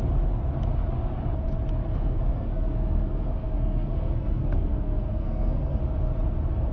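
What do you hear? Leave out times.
Car cruising at a steady speed, heard from inside the cabin: a constant low rumble of tyres on the road and the drivetrain, with a faint steady whine.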